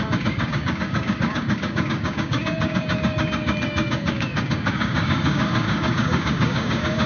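Miniature Case steam engine running with a rapid, even exhaust chuff up its smokestack: the blast that drafts the firebox and throws the sparks.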